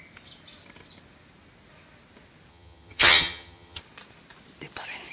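A marble gun fired once: a single sharp crack about three seconds in that dies away within half a second. A short falling bird call sounds near the start.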